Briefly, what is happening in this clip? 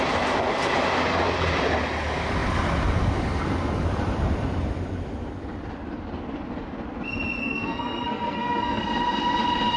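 Steam train running at speed: ex-GNR(I) compound 4-4-0 'Merlin' with its coaches rumbling and clattering over the rails.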